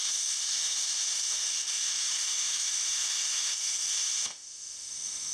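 Plasma cutter arc hissing steadily as the torch cuts a circle through steel plate. It cuts off abruptly about four seconds in, leaving a quieter hiss of the torch's post-flow cooling air.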